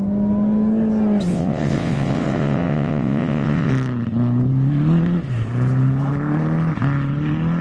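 Rally car engine at high revs on a gravel stage. The revs dip and climb again several times, and there is a hiss of spraying gravel as the car slides close past.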